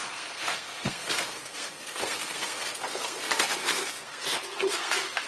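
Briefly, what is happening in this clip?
Used shoes being handled and shifted on a tabletop: irregular rustling and scraping.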